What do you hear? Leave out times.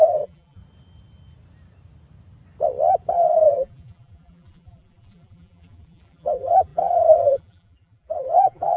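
Spotted dove cooing.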